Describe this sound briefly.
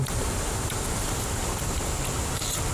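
Crisp raw cactus pad being bitten and chewed close up: a string of sharp, crisp crackles.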